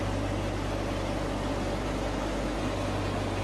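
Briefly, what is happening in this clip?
Steady, loud drone of a Tu-95 bomber's NK-12 turboprop engines and contra-rotating propellers, heard from inside the aircraft, with a deep, even hum under a rushing noise.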